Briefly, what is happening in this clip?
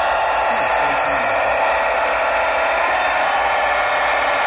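Scale RC hydraulic wheel loader working: a steady whine of its motors and hydraulic pump, the pitch sagging briefly now and then as it takes load.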